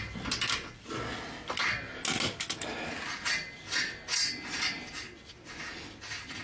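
A nut being spun off by hand from a rusty exhaust flange bolt at the flexi pipe joint: irregular metallic clicks and scrapes. A louder rasp comes at the very start, and two sharper clicks about two seconds in.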